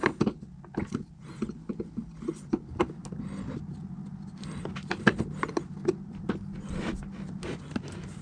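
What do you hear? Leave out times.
Hands handling a small electric motor during reassembly.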